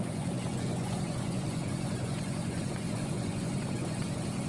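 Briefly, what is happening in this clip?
Ford 8N tractor's four-cylinder flathead gasoline engine starting and running on fuel squirted by hand into a gummed-up carburetor, its first run after seven years sitting.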